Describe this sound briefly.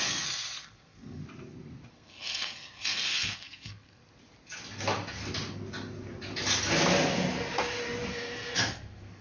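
Cordless electric screwdriver backing screws out of a self-balancing scooter's metal central control plate, running in several short bursts with its motor whine rising and falling, between clicks and knocks of the screws and plate being handled.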